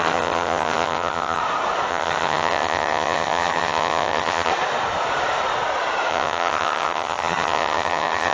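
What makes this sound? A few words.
steam train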